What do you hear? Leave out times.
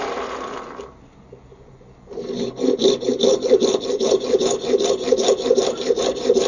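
A lathe spinning down to a stop.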